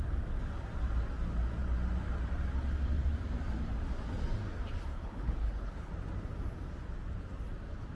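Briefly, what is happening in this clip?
City road traffic passing steadily, cars and heavier vehicles, with a continuous low rumble.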